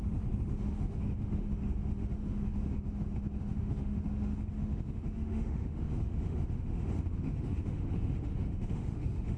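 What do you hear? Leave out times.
BMW F800GS parallel-twin engine running at steady cruising speed on the road, under heavy wind rush on the microphone.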